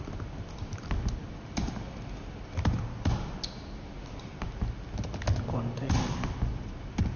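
Computer keyboard typing: irregular single keystrokes with short pauses between them, the loudest about six seconds in.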